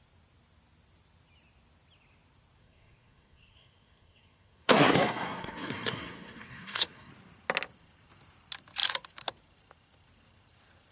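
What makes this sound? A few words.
rifle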